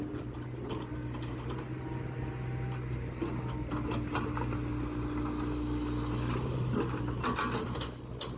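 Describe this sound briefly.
Kobelco crawler excavator's diesel engine running steadily.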